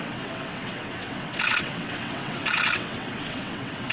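Three short bursts of rapid-fire SLR camera shutter clicks in continuous shooting, over a steady background hum.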